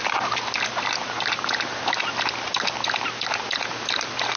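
Small dog lapping water from a metal bowl: faint, quick wet clicks and ticks, several a second, in an irregular run.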